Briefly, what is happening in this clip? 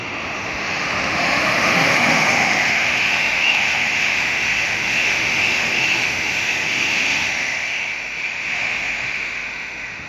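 An LNER express passenger train running through the station at speed.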